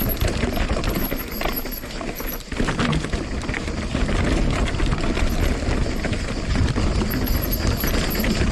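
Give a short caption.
Mountain bike riding down a rocky trail: tyres crunching and knocking over rock and the bike rattling with constant small impacts.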